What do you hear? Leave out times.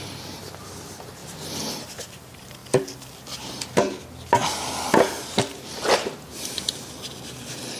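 Gloved hands threading bolts by hand into a BMW M54 double VANOS unit: faint rubbing and fiddling.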